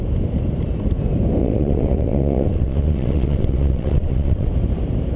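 Wind rushing over the microphone of a harness-mounted camera in paraglider flight: a loud, steady low rumble of airflow, swelling slightly about two seconds in.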